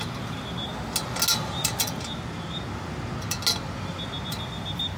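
A locked glass door being tried: a few sharp clicks and clunks from its latch and metal frame, the loudest about one and a half seconds in, over a steady low rumble.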